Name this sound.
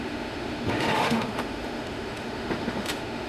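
handling noise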